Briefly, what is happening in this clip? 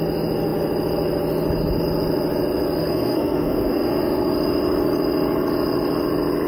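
A steady motor hum, with a thin high whine above it.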